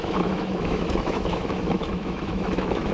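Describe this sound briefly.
Wind buffeting the microphone over the steady rumble of a mountain bike's tyres on a singletrack trail.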